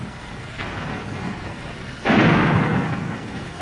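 Cannon fire: a single heavy boom about two seconds in that dies away over about a second and a half, over a steady hiss.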